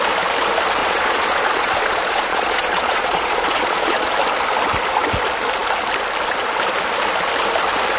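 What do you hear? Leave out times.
Steady rush of flowing water.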